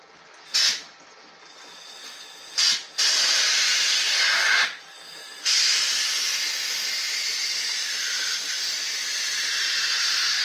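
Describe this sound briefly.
Compressed-air blow gun blowing into a beeswax foundation-sheet mould to free the pressed wax sheet. There are two short blasts.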